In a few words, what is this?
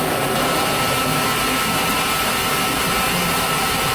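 3D printer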